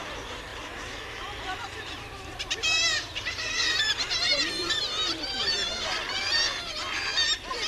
North Sunderland, UK - guillemot colony ...
Staple Island ... Farne Islands ... wall to wall nesting guillemots ... background noise from people ... boats ... cameras etc ... bird calls from kittiwakes ... young guillemots making piping calls ... warm sunny day ... parabolic ...
Seahouses, UK